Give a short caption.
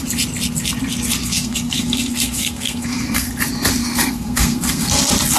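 Seasoning rub shaken from a plastic shaker bottle onto a raw tri-tip and patted into the meat with a gloved hand: faint scattered rattles and soft pats over a steady low hum.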